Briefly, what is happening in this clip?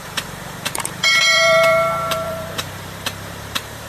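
Pelican HT-42G 1.5-inch impact rain gun spraying.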